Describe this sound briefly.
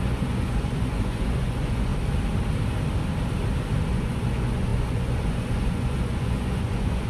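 Corn harvesting machinery running steadily.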